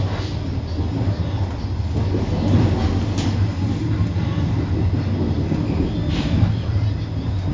Roma Termini, Roma RM, Italien - Regionale Veloce - Roma Termini (15:00)
train sounds. starting and stopping. people chatting. mobile phones ringing. the start of a journey.